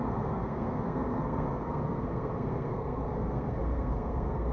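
Steady engine and tyre-on-road noise of a car driving at about 35 mph, heard from inside the cabin.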